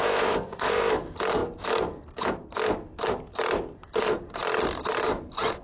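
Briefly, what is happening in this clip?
Impact wrench with a 13/16 socket loosening a truck's cab-mount bolt.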